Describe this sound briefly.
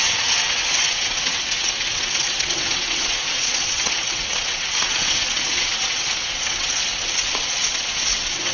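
Chickpea and paneer curry sizzling steadily in a frying pan while it is stirred with a wooden spatula, with a few faint clicks from the spatula.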